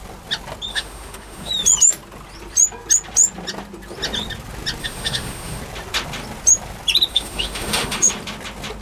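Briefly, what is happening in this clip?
Small aviary finches calling with short, high chirps.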